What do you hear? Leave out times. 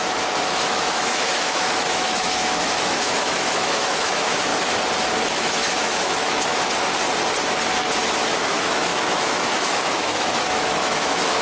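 Putzmeister SPM 4210 wet-shotcrete machine spraying concrete through its boom nozzle: a loud, steady rushing hiss of compressed air and concrete, with a constant whine underneath.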